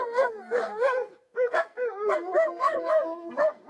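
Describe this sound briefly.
German shepherd dogs howling together in several overlapping voices.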